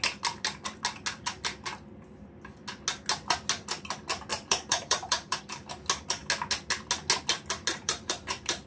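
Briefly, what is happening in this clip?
Eggs and milk being beaten by hand in a stainless steel bowl, the utensil clicking against the metal in a fast, even rhythm with a couple of short pauses.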